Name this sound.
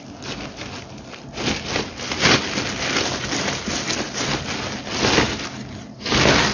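plastic bag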